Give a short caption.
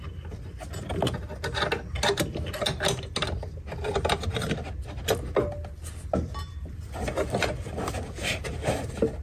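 Gloved hands working on parts deep in a car's engine bay: irregular clicks, taps and rubbing of plastic and metal.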